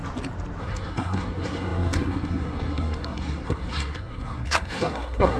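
Several cats eating wet cat food from plastic trays: irregular wet chewing and smacking clicks, the sharpest a little before and after four and a half seconds in, over a steady low rumble.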